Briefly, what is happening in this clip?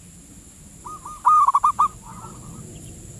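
Zebra dove (local perkutut) cooing.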